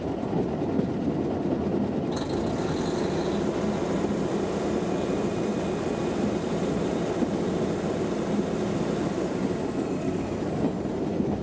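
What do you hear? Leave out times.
Indian Railways WRB-1 diesel railbus running along the track, a steady rumble of wheels and engine with rail clatter.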